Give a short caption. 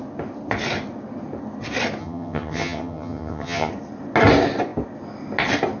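Small knife slicing through fresh mozzarella on a wooden cutting board.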